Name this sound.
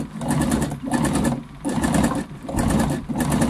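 sewing machine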